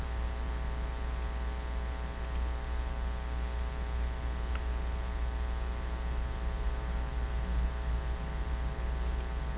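Steady electrical hum from the recording setup, with a few faint mouse clicks.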